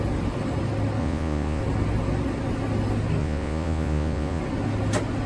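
A single sharp click about five seconds in, over a steady low hum. The click is the starter solenoid of a Detroit Diesel 6-71 engaging without the engine turning over, a sign of a starter fault.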